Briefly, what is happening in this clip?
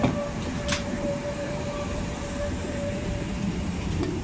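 Electric tram moving away over the crossing tracks.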